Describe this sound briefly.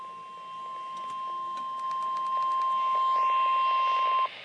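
NOAA Weather Radio receiver sounding its single-pitch 1050 Hz warning alarm tone, the signal that a warning broadcast follows.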